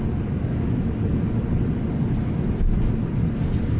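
Steady low rumble of background room noise, with one dull thump a little under three seconds in.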